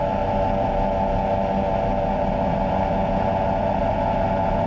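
Engine and pusher propeller of a weight-shift ultralight trike running steadily in flight, an even drone that holds one pitch.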